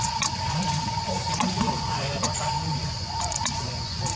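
Steady insect drone of a forest, a high buzz with a constant thin tone beneath it, with four sharp clicks spread through it.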